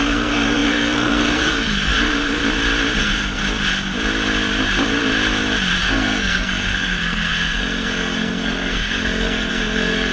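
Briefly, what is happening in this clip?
2006 Suzuki RM-Z250 dirt bike's single-cylinder four-stroke engine running hard under load, its pitch rising and falling with the throttle.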